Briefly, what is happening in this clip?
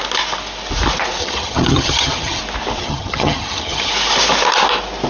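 Paper flour bag crinkling and rustling as rye flour is shaken from it into a plastic mixing bowl.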